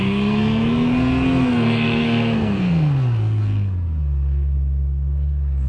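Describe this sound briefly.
Jeep Cherokee's engine revving hard as its lugged mud tyres spin and churn through deep powder snow, stuck and trying to climb out.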